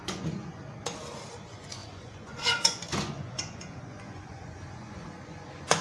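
Metal spoon clinking against metal cooking pots as boiled carrot pieces are lifted out of their cooking water and set into another pan. There are a few scattered clinks with a brief metallic ring, a cluster of them near the middle and one sharp clink about five and a half seconds in.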